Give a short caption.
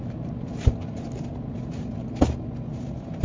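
A large TV box being unpacked: cardboard scraping and sliding, and foam packing blocks and plastic wrap being handled, with scattered knocks and a few heavier thumps. A steady low hum runs underneath.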